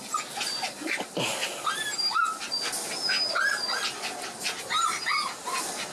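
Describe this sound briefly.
Border collie puppies whining.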